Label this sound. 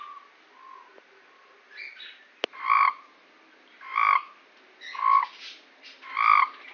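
frog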